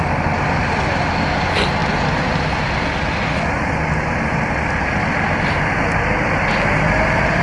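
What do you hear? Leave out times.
Scania K124IB double-decker coach's inline-six diesel pulling away.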